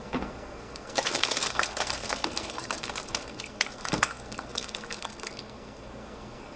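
Rapid clinks and scrapes of a metal ladle against a large aluminium stock pot as thick tomato sauce is stirred and ladled, with one sharper knock about four seconds in. A steady low hum runs underneath.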